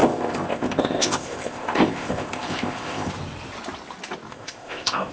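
Canoe being hauled over a jam of piled dead logs: irregular knocks and scrapes of the hull against the wood, with a few sharper knocks near the middle and end.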